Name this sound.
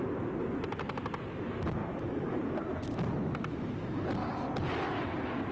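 gunfire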